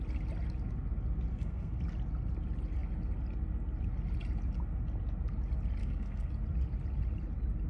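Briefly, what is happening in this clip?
Small waves lapping and splashing irregularly at the waterline over a steady low rumble.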